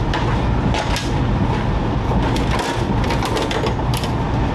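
A composite body panel on an off-road race truck being pulled free by hand, giving a string of sharp irregular cracks and creaks over a steady low hum.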